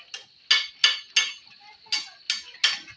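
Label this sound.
crank mechanism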